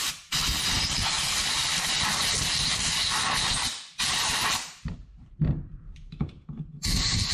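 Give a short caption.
Compressed-air blow gun hissing in bursts as it blows out the idle-circuit passages of a Mikuni BS38 carburettor body.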